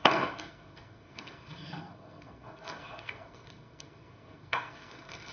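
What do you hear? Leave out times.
LED light bars and their cords being handled on a wooden workbench and against a PVC channel: a few sharp knocks and clatters.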